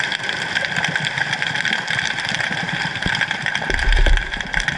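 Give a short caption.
Underwater sound picked up by a submerged camera: a steady hiss with a constant high whine, broken by a few dull low thumps.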